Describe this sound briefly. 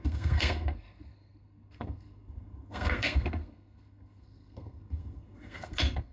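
Kitchen knife cutting raw carrots and turnips into small cubes on a cutting board.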